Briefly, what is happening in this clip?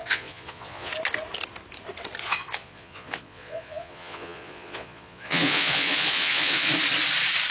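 Sliced onions frying in hot oil in a large metal cooking pot.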